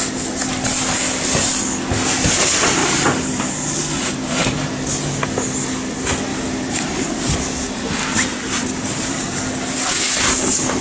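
Cotton sport socks rustling and brushing as socked feet rub together, with a few soft taps, then a louder rustle near the end as a sock is pulled off the foot by hand.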